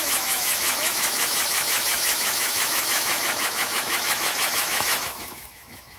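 Spinning wheel firework (Catherine wheel) turning on its post, its spark jet hissing loudly with a fast, even pulse as it spins. The hiss cuts off about five seconds in as the drive burns out, leaving only faint sputtering.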